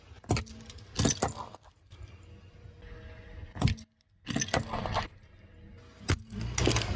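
Plastic LEGO minifigures cracking and crunching under a car tyre: several sharp snaps, each followed by a short spell of crackling as the pieces break apart and scatter.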